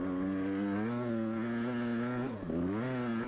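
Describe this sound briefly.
KTM 300 XC TPI two-stroke dirt bike engine being ridden, its revs rising and falling several times with the throttle.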